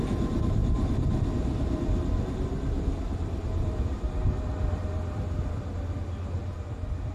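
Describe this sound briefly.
Nankai 7100-series electric train starting away from a station stop.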